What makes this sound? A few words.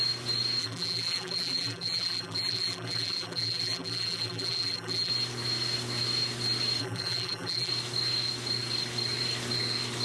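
CNC mill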